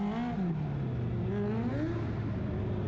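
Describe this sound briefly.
Engine of a small open-wheel dirt race car, heard from a camera on the car.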